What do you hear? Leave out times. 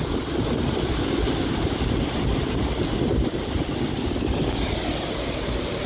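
Steady rush of water pouring through a dam's floodgates, with wind buffeting the microphone.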